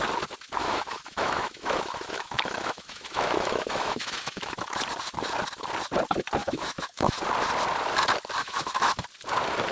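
Plastering tools scraping and rubbing over wet cement plaster on a wall, in irregular strokes with short breaks and occasional sharp knocks.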